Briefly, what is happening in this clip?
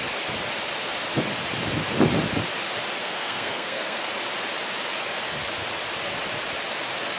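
Steady hiss of heavy typhoon rain.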